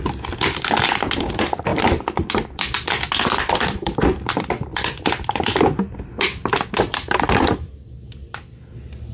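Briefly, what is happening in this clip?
Thin clear plastic toy packaging crinkling and crackling in spells as hands pull the figures out of it, with short pauses between. It ends with a few light clicks.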